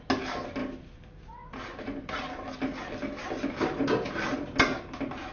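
Metal spoon scraping and clinking against a steel karai as thick carrot halwa is stirred, with a sharper clink near the end.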